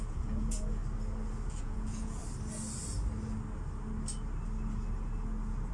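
Running noise of a regional train heard from inside the passenger car as it arrives at its terminus: a steady low rumble of wheels on track with a hum that comes and goes. A few brief clicks and a short hiss about two seconds in.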